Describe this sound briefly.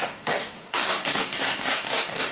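A deck of tarot cards being shuffled by hand.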